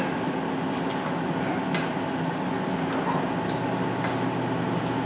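A steady low hum of commercial kitchen equipment, with a few faint taps and scrapes of a spatula stirring a salad in a stainless steel mixing bowl.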